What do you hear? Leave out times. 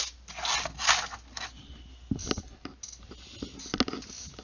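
Packaging on a box of trading cards being torn and crinkled open by hand: short tearing and rustling noises, on and off, with quiet gaps between.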